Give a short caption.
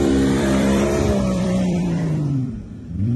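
Jeep Cherokee engine working hard as it drives up a sand dune. It holds a steady pitch.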